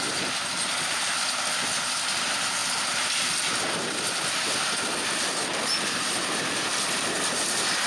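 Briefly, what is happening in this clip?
Massey Ferguson 6190 tractor pulling a Welger AP830 small square baler through straw: the tractor engine runs steadily under the baler's continuous mechanical clatter as it picks up and packs the straw.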